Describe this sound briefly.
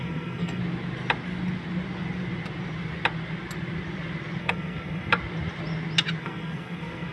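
Suzuki Cultus engine idling steadily.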